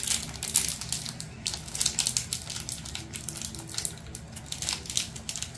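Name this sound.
snack wrapper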